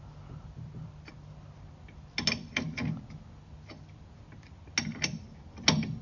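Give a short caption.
Metal clicks and clanks of a lathe's six-jaw chuck being handled and turned by hand as a part is clamped in its jaws.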